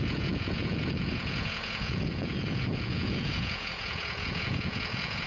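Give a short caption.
A Ford 6.0L Power Stroke V8 diesel engine in a 2004 F550 Super Duty idling steadily.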